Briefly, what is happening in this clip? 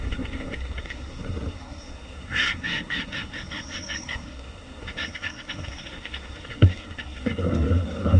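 Duck quacking and chattering in runs of quick notes, with a thin high whistle.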